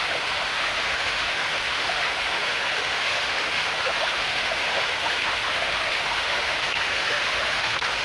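Water running and splashing steadily over the rocks of an ornamental rockery water feature, with small drips and splashes.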